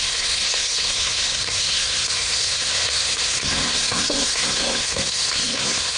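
Sliced red onion sizzling in hot oil in a nonstick pot, a steady hiss as it starts to sauté. From about three and a half seconds in, a wooden spatula stirs and scrapes the onion around the pot.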